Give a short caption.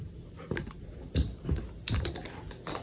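A husky mouthing and knocking about a red rubber chew toy: a handful of irregular clicks and taps.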